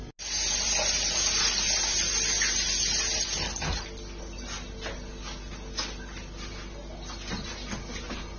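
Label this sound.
hiss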